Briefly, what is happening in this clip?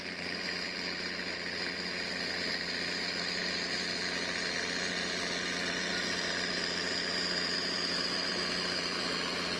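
Massey Ferguson tractor's diesel engine running steadily while it pulls a Tebbe manure spreader that is spreading, growing gradually louder as it comes closer. A high whine falls slowly in pitch and breaks off abruptly a little over half way, after which the engine runs on steadily.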